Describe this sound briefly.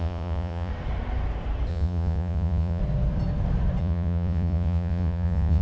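Light rail train running, a steady low rumble.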